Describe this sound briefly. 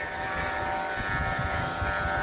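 Steady whistling drone of several notes sounding together at once, from bamboo flutes on kites flying high.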